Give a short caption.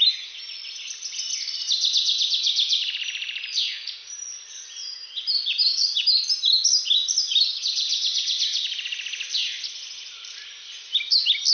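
Songbirds singing in the woods.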